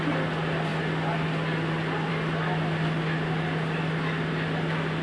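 Steady drone of a ship's machinery: a constant low hum under a dense rushing noise, with indistinct crowd voices mixed in.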